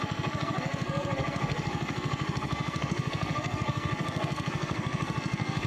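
A small engine running steadily with a rapid, even beat.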